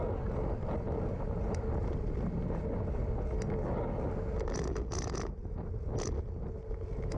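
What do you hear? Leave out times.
Wind and rolling noise of a bicycle ride picked up by a camera mounted on the bike.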